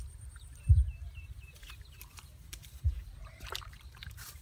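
A few dull low thumps, unevenly spaced, over a faint outdoor background, with a brief run of faint high chirps after the second thump.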